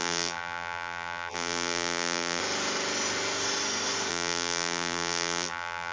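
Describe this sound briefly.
Bench buffing machine motor running steadily while a Benchmade Mini Griptilian blade is held against its spinning buffing wheel charged with white polishing compound, making a rushing, rubbing noise over the motor hum. This is the mirror-polishing stage of the blade flat.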